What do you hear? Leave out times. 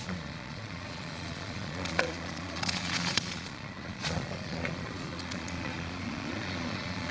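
Volvo 210 tracked excavator's diesel engine running steadily as the machine pushes into a large tree, with wood and branches cracking and snapping at irregular moments throughout.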